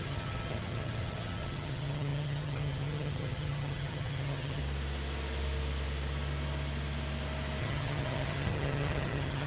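New Holland LS160 skid-steer loader's engine running steadily with a low, even drone.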